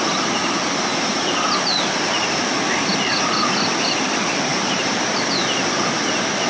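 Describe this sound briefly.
River water rushing steadily over rocks, with a steady high insect drone on top and birds calling.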